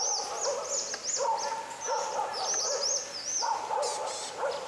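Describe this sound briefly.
Wild birds calling in a chorus.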